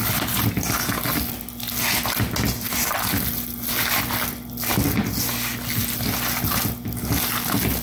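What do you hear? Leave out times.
Plastic-gloved hand squishing and kneading raw ground beef mixed with egg, breadcrumbs and chopped vegetables in a stainless steel bowl, in irregular wet strokes. A faint steady hum runs underneath.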